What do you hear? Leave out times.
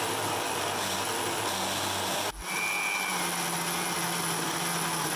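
Electric countertop blender running at full speed, grinding soaked ginger and garlic with a little water into a paste.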